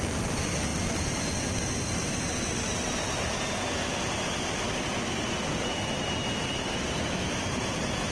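Steady roar of a C-17 Globemaster's jet engines and rushing air through the open troop door, heard from inside the cargo hold, with a faint high whine that dips slightly in pitch midway and comes back up.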